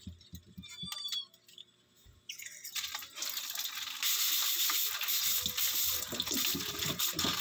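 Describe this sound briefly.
Tap water running into a kitchen sink while crabs are scrubbed by hand, a rapid rasping scrub over the rush of the water.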